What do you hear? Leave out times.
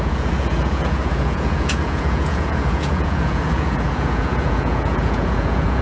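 Lobster boat's engine running steadily underway, heard from inside the wheelhouse, cutting in after a moment of silence.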